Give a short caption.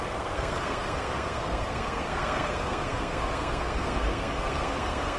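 Hurricane wind and rough, choppy water.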